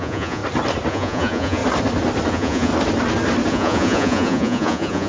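Isle of Man Railway narrow-gauge steam tank locomotive and its coaches running past, with wheels knocking over rail joints about once a second. The sound swells as the train nears, peaks about three and a half seconds in, then fades. Birds call now and then.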